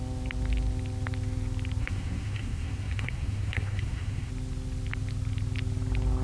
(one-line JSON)
{"title": "Llanchidian Salt Marsh", "description": "Hydrophone recording of a single stem plant growing in the water.", "latitude": "51.63", "longitude": "-4.21", "altitude": "5", "timezone": "Europe/Berlin"}